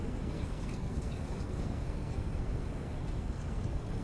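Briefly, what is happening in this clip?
Beer fizzing in a glass: a steady low rush with faint crackles of popping bubbles now and then.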